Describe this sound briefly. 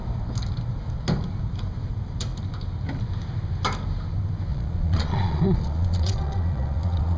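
A few light, separate metallic clicks of a metric hex key being handled at the brass service valves of a mini-split outdoor unit while the valves are opened to release the refrigerant, over a steady low hum.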